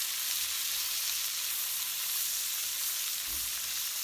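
Sliced onions frying in hot olive oil in a wok, a steady sizzle as they are stirred with a silicone spatula while they soften toward light brown.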